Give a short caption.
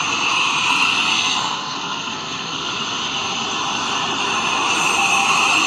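Steady whine of a hovering multirotor drone's propellers over a steady rushing noise, ending abruptly.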